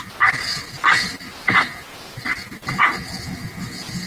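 A dog making faint, short sounds, five in all, about half a second to a second apart.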